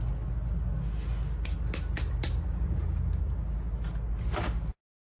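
A few sharp clicks and knocks from handling things on a work table: a quick group about one and a half seconds in and a louder one near the end. They sit over a steady low rumble, and the sound cuts out for about half a second just before the end.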